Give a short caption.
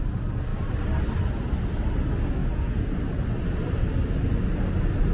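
City street traffic.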